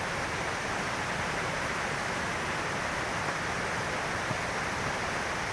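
Steady rushing noise with no rhythm, with a couple of faint ticks near the middle.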